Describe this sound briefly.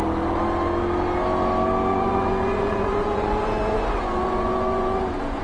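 Supercharged 6.2-litre V8 of a Camaro ZL1 1LE under hard acceleration, heard from inside the cabin: the engine note climbs steadily in pitch through each gear and drops back at the upshifts, over a heavy low rumble.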